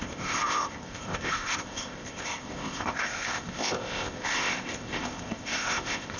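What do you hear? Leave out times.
Sheet steel being slid and positioned in a bending brake: scattered scraping and rubbing of metal on metal, with a few sharp clicks and knocks.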